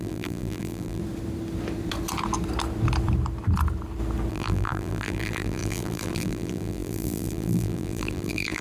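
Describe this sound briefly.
Small plastic bottles and containers being handled and opened by hand: scattered sharp clicks and taps of plastic caps and lids, in short clusters, over a faint steady hum.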